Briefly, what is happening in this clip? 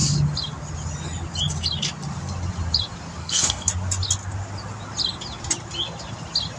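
Small birds chirping in short, repeated high chirps over a steady low hum, with a few sharp clicks and clinks of tools working in a car's engine bay.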